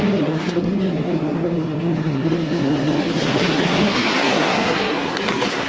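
Shallow surf water washing and sloshing, with wind buffeting the microphone; the hiss of the water grows brighter about halfway through.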